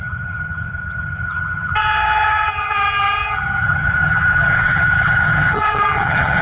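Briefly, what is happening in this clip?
GE GEU-40 diesel-electric locomotive sounds its horn as it approaches at speed.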